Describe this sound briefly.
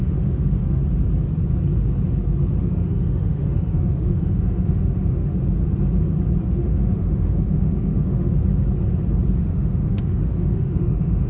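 Car driving, heard as a steady low rumble of engine and tyre noise.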